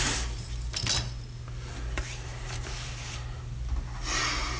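Handling noise as a fan with a wire grille is moved about on a sheet of stainless steel: soft rubbing and rustling, with a single sharp knock about a second in.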